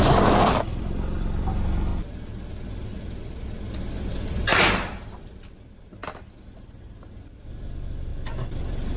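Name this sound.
tyre crushing bricks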